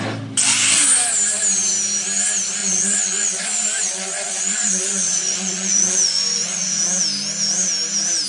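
Small handheld power sander with a round sanding pad starting up about half a second in and running against a pine board. Its motor whine wavers up and down in pitch as it is pressed and moved over the wood.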